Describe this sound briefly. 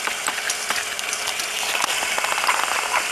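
A spoon stirring and scraping a thick ricotta, spinach and egg filling in a glass bowl, with irregular clicks and clinks against the glass.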